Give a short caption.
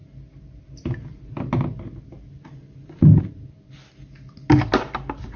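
Plastic bottles and a jug being handled on top of a washing machine.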